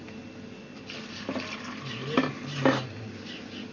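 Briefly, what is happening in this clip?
Salt brine being poured into a large glass jar of peppers for pickling: a faint trickle and splash of water.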